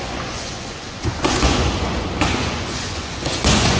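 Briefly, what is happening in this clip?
Boxing gloves striking training equipment.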